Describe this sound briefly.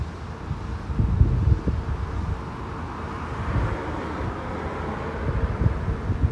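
Road traffic at a busy junction, a low steady rumble of waiting and moving vehicles.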